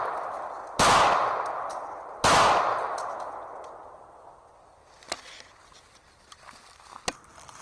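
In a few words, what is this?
pistol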